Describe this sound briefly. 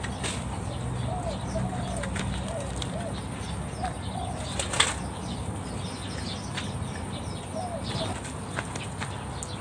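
A spotted dove flapping its wings.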